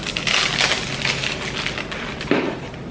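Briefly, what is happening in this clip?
Crinkling and rustling of a small clear plastic packet of hair-extension tape tabs being handled and peeled.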